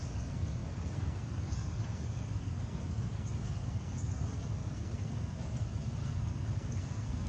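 Steady outdoor background rumble and hiss, heaviest in the low end, with a few faint short high chirps scattered through it.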